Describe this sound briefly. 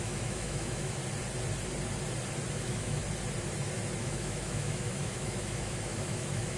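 Steady low hum and even hiss inside an enclosed Ferris wheel gondola while the wheel slowly turns.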